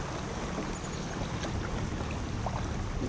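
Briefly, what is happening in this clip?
Shallow river water rushing over a riffle around a drifting kayak, a steady wash with a low rumble underneath and a few faint knocks.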